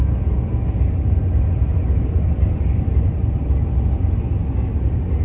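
Diesel locomotive engine running steadily, heard inside the cab as an even low rumble with a slight pulse.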